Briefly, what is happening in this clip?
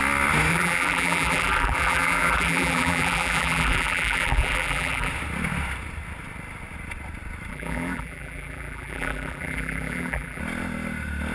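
Motocross bike engine revving up and down again and again as it accelerates, shifts and shuts off between jumps and turns, with a few sharp knocks, heard from the rider's helmet.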